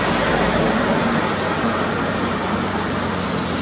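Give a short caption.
A motor vehicle's engine running close by.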